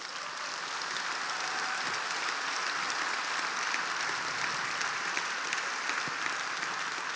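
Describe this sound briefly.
A large seated audience applauding: many hands clapping in a dense, even patter.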